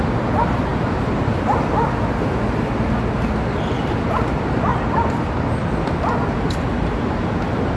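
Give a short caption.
A small dog yapping in short, repeated barks at irregular intervals, over a steady low rumble of traffic.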